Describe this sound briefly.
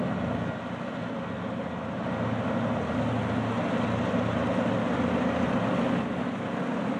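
EMD diesel locomotives led by a GP38-2, with its 16-cylinder 645 engine, working hard to haul a freight train up a grade, growing louder as they approach and come alongside.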